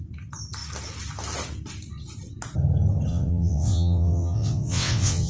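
A bag rustling and crinkling as it is handled, in short scratchy bits. A low steady hum comes in about halfway through.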